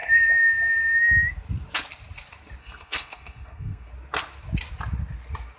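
A single steady high whistle lasting about a second and a half, followed by scattered sharp clicks and soft low thuds.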